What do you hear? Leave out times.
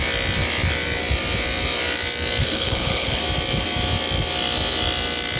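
Electric hair clippers running steadily while shaving a head of long hair.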